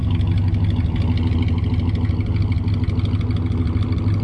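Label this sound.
car engine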